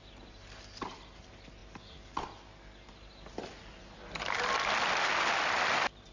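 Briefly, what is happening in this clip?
Tennis ball struck with rackets in a rally.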